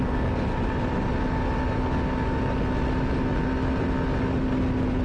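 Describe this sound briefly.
Yezdi Adventure's single-cylinder engine pulling hard on a top-speed run.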